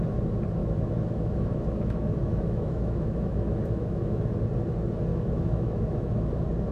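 Steady low background rumble of room noise that keeps an even level, with no speech or distinct events.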